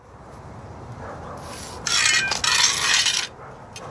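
A metal layout square and marker scraping on a rough concrete wall cap block while an arc is marked on it, loudest for about a second and a half in the middle.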